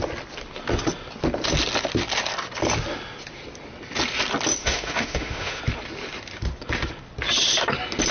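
Paper, card and plastic packaging handled on a desk: rustling and crinkling with sharp taps as items are set down, the loudest a rustle about seven and a half seconds in.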